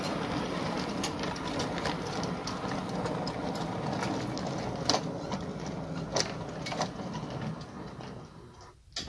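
O gauge model train running along the track: a steady mechanical running noise with a few sharp clicks, fading away near the end.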